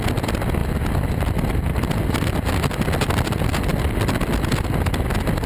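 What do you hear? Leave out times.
Freefall wind rushing over and buffeting the camera microphone, a loud steady rushing noise.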